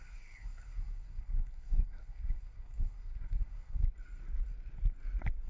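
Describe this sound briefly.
Wind rumbling on a body-worn camera's microphone. Frequent knocks and rubs come from the camera and fishing rod being handled while a hooked fish is played.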